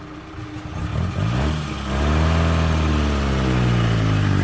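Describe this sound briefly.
Coventry Climax four-cylinder engine of a Lotus Elite Type 14 Super 95 under way.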